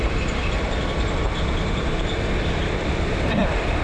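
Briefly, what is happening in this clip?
Motorcycle ride: the bike's small engine running steadily under the rush of road and wind noise.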